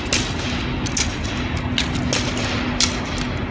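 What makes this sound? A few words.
practice weapon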